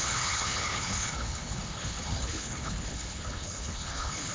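Steam locomotive hissing steam a short way off, loudest over the first second and rising again near the end. A steady low rumble of wind on the microphone runs underneath.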